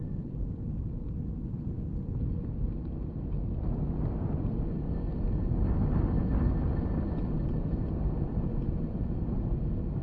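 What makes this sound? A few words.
wind noise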